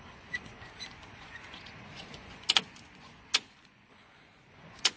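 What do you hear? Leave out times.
Sharp plastic clicks and taps as a new Chevy bowtie emblem is pressed and seated into the chrome grille of a 2019 Silverado.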